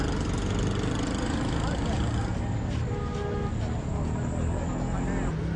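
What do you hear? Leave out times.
Busy street ambience: motor traffic running steadily under the chatter of passers-by.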